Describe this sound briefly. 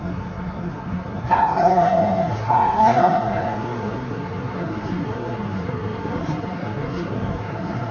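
MTR M-Train running through a tunnel, heard from inside the carriage: a steady rumble with a thin steady whine.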